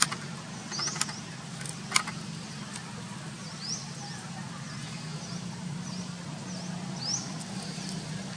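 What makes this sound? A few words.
bird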